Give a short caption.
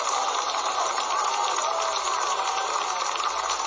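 Steady crowd noise from a church congregation, with many faint voices blended into it.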